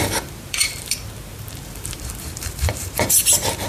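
Knife sawing through a cooked sausage and scraping on a wooden cutting board: short scrapes, with two sharp strokes about a second in and a quick cluster of scrapes near the end.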